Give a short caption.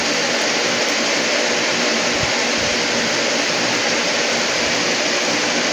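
Steady room noise: an even hiss with a faint low hum.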